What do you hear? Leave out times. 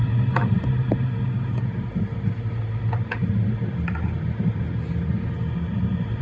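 Voron 3D printer printing: stepper motors whirring in short tones that keep changing pitch as the head moves, over a steady fan hum.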